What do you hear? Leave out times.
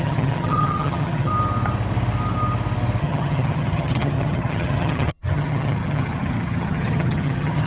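A vehicle engine running steadily.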